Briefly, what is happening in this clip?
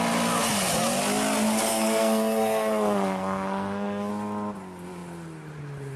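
Rally car engine at high revs, its pitch repeatedly dropping and climbing as it works through the gears.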